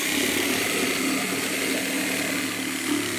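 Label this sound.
reciprocating saw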